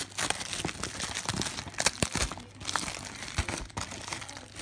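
Cellophane shrink-wrap on a DVD case crinkling as hands handle and peel it: a dense run of crackles and rustles, with the loudest snaps about two seconds in.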